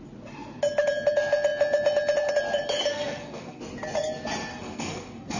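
Sheet-metal sheep bell shaken by hand, its clapper striking in quick succession over a steady ringing tone, from about half a second in for a couple of seconds. A shorter ring follows, then some clattering handling noise near the end.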